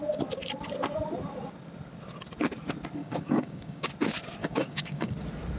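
Soft handling clicks and taps of small tools and wire on a workbench, with a handful of sharper clicks in the second half, the loudest about five seconds in.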